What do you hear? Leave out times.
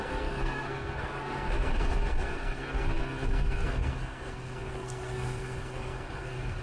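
Can-Am Defender HD10 side-by-side's V-twin engine running at a steady low speed.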